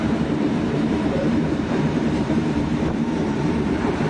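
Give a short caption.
Berlin U-Bahn train running.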